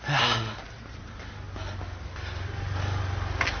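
A short breathy gasp from a person climbing a very steep hill, about a third of a second in, then a steady low hum that slowly grows louder.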